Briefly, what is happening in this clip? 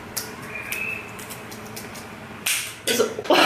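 Scissors cutting through wooden popsicle sticks: a few small snips.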